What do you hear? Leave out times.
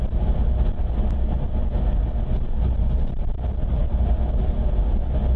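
Car driving along a highway: a steady low rumble of road and engine noise that does not change.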